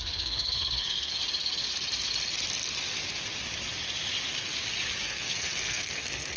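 Small live-steam model locomotive hauling a train of wagons past: a steady hiss of steam over a fast rattle of small wheels on the track, loudest about half a second in as the engine passes and easing off near the end.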